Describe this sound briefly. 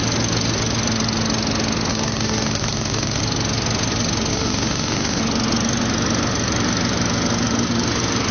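Troy-Bilt Mustang 50 zero-turn riding mower's 24-horsepower engine running steadily.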